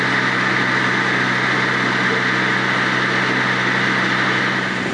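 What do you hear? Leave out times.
Passenger boat's engine humming steadily with water rushing along the hull.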